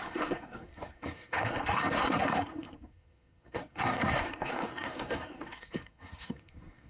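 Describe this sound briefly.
Pomeranian rummaging in a cardboard box of chew sticks and shredded paper, making three bouts of rustling and scraping with a few light knocks between.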